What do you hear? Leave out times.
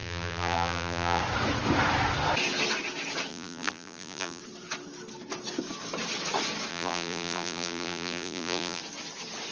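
Steel mason's trowel scraping and spreading cement mortar along the top of a concrete hollow-block wall, in quick repeated strokes broken by short pauses.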